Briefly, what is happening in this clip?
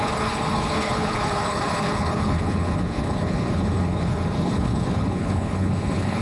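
DJI Phantom FC40 quadcopter's four motors and 9-inch propellers whining loudly in flight, heard close up from the camera mounted on the drone.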